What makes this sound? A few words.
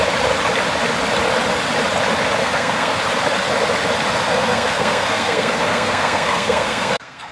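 waterfall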